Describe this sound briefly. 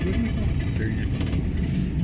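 Steady low rumble of road and engine noise inside a car's cabin, with faint voices under it.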